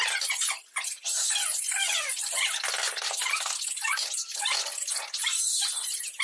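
A straightedge being drawn through a wet sand-cement floor screed: irregular gritty scraping and wet scrapes. High, wavering calls come and go over it.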